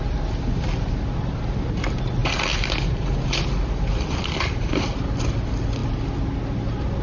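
Steady low outdoor rumble, with a run of sharp crunching crackles about two and a half to five and a half seconds in, loudest near the start of the run.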